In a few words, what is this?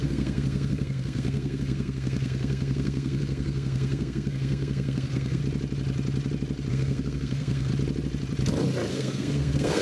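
motorcycle exhaust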